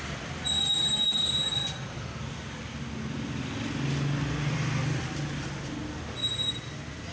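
Street traffic from motorcycles passing in a narrow lane: a steady low engine rumble. A high, piercing squeal starts about half a second in and lasts about a second, the loudest sound here, and comes back briefly near the end.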